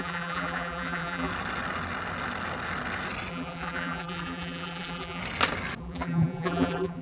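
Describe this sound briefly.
Jeweller's soldering torch flame hissing steadily as it heats sterling silver to flow the solder at a joint.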